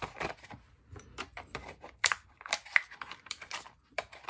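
Cardboard-and-plastic blister packaging of a fountain pen being handled: irregular crinkles and clicks of card and plastic.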